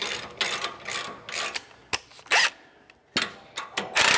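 Metal hand tools clicking, knocking and scraping against a bolt and steel bracket. About three and a half seconds in, a cordless impact wrench starts hammering loudly and steadily, tightening a nut on the bolt.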